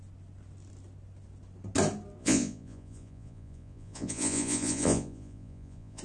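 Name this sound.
sewing machine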